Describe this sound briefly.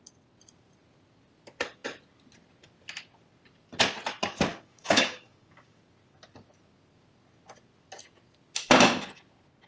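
Clicks, clacks and knocks of plastic and metal parts as a copier's fixing (fuser) assembly is handled and worked on with a screwdriver.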